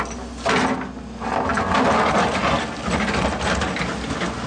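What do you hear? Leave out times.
Case tracked excavator running while its steel bucket digs into rocky ground, with a steady engine hum and irregular sharp clanks and scrapes of rock against the bucket.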